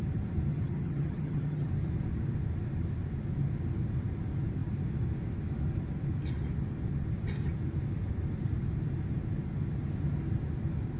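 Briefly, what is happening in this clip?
Steady cabin noise inside a Boeing 767-300ER airliner on final approach with its flaps extended: a deep, even rumble of the engines and airflow.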